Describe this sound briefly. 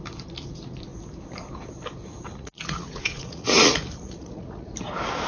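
Close-miked eating.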